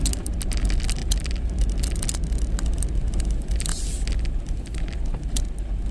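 A vehicle driving off-road: a steady low rumble with many quick clicks and rattles, and a brief hiss about four seconds in.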